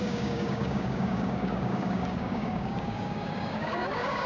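Radio-controlled speedboat running fast across the water, its motor a steady high-pitched drone that drops in pitch near the start and climbs again near the end.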